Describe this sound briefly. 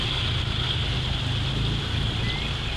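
Steady roadside ambience: a low rumble of passing road traffic that swells and eases slowly, under a constant high-pitched hiss.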